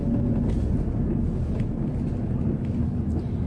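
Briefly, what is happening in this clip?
Car engine and road noise heard from inside the cabin: a steady low rumble and hum as the car moves slowly through a car park.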